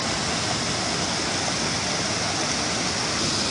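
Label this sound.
creek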